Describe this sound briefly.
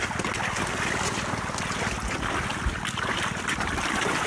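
Continuous splashing and churning water, thick with small slaps and clicks, as giant snakeheads feed at the surface on small fish.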